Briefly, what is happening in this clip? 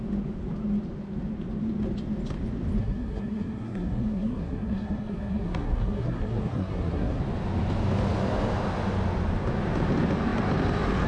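Road traffic.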